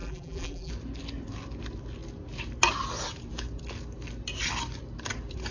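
Metal fork mashing soft boiled russet potatoes in a pot, with repeated clicks and taps of the fork against the pot and two louder knocks about two and a half and four and a half seconds in.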